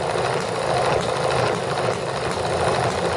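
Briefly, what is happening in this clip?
Small horizontal hit-and-miss model gasoline engine running.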